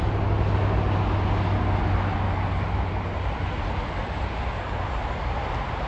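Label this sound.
jet engine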